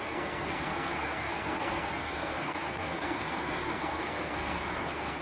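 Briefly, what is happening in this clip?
A few light metallic clinks of a steel spoon against a nonstick kadhai as cubes of paneer are lowered into the oil.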